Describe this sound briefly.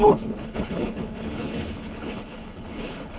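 Steady road and engine noise inside a van's cab at motorway speed, picked up by a faulty microphone.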